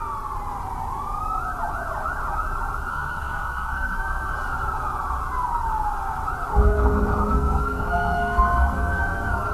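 Emergency vehicle siren wailing, its pitch slowly rising and falling over and over above a low rumble. About six seconds in, a deeper steady drone with low held tones comes in and gets louder.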